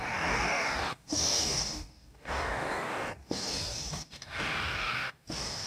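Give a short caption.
A person breathing heavily and steadily into a face mask close to the microphone.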